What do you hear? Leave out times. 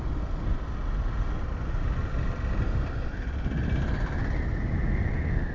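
Riding noise of a Yamaha FZS V3's 149 cc single-cylinder engine under way, heavily mixed with wind rushing over the microphone, a loud steady rumble.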